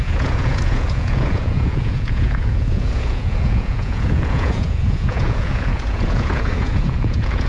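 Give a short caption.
Loud, steady wind buffeting the camera microphone on a fast mountain-bike descent, a deep rumble with frequent short knocks and rattles from the bike on the rough trail.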